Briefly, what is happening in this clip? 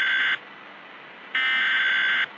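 Emergency Alert System alert.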